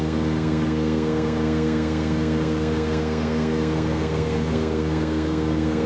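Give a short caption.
Cessna 172SP's four-cylinder Lycoming engine and propeller running steadily during the climb-out, heard inside the cabin as an even drone over constant airflow noise.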